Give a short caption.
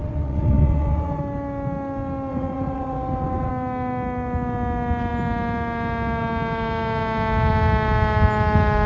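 A fire water tender's mechanical siren winding down in one long, slowly falling tone, while the Ford tanker's engine and tyres grow louder as it approaches.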